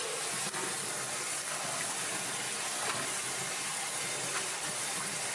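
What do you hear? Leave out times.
Kitchen tap running hard into a basin of salted radish cubes as they are rinsed, a steady rush of splashing water. A short steady tone comes just before the water starts.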